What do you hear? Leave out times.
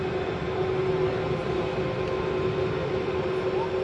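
Jet engines of a Boeing 777 airliner at takeoff thrust as it climbs out: a loud, steady rush of noise with a steady droning tone running through it.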